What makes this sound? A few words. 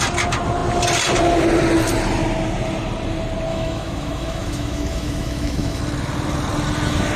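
vehicle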